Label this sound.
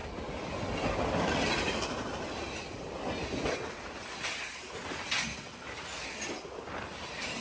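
freight train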